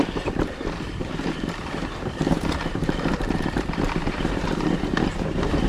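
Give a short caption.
Mountain bike rolling over a rough gravel track: tyres crunching and the bike rattling, with wind on the microphone.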